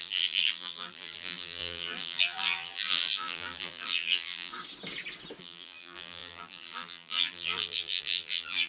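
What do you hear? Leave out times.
Pet budgies air bathing.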